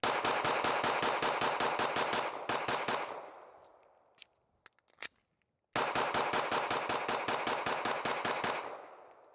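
Two fast strings of 9mm pistol fire from a Sig P320 XCompact shooting 147-grain Winchester Ranger, each string emptying a 15-round magazine, with a pause and a few faint clicks between them. Both strings run through without a stoppage, after earlier malfunctions that the shooter blames on old ammunition.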